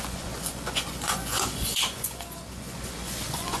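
Small cardboard box being handled: a few soft clicks and scrapes as it is turned over in the hands, over a faint low hum.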